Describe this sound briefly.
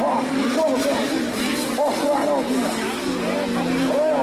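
Several 1600cc autocross race cars running hard on a dirt track, their engines' pitch rising and falling as they accelerate and back off.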